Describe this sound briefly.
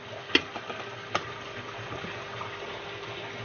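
A spoon clinking and scraping against a steel cooking pot and plate as cooked rice is served.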